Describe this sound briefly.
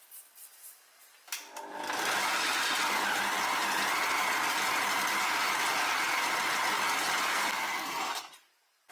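Kenwood stand mixer driving its food processor attachment, chopping frozen butter, flour and cold water into puff pastry dough.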